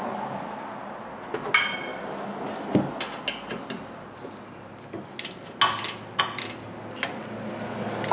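Metal clinks and knocks as the rear brake caliper mounting bracket bolts and their small washers are worked out by hand and the bracket is handled: one clink that rings briefly about two seconds in, then scattered clicks, several close together near the six-to-seven-second mark, over a low steady hum.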